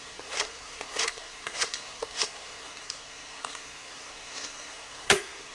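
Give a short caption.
Billhook chopping into a pine plank and log block to test its newly sharpened edge.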